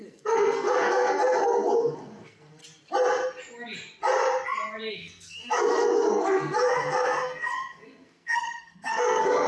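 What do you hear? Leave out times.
Dogs in a shelter kennel barking over and over, in loud bursts with only brief pauses throughout.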